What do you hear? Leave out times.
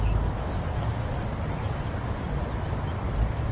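Steady outdoor background noise with a low rumble.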